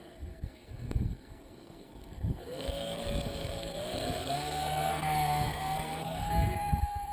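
Motor of a radio-controlled model airplane, heard as a whine that comes in about two seconds in and rises in pitch as the plane approaches, loudest near the end. Before it, only wind gusting on the microphone.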